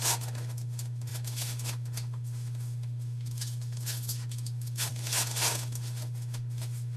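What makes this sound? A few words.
card pack wrapper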